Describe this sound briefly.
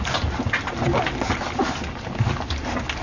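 A litter of puppies eating wet food together from a stainless steel feeding pan: a busy, irregular stream of lapping, smacking and chewing clicks, with occasional knocks against the metal pan.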